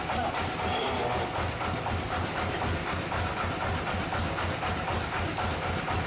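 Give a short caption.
Sawmill machinery running steadily: an engine with a fast, even low throb under a dense, continuous noise.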